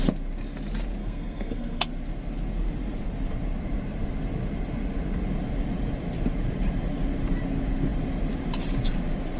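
Car engine and road noise heard from inside the cabin as the car creeps along slowly, with a couple of sharp clicks about a half and two seconds in.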